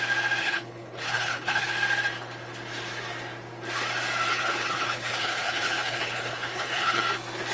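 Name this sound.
robot arm motor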